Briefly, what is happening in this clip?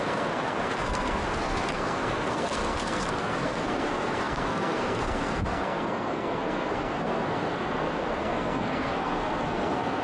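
Shallow, rocky river rushing steadily.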